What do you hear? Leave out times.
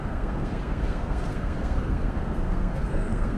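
Steady traffic rumble from vehicles on the elevated motorway overhead, a continuous heavy low-end drone with no single vehicle standing out.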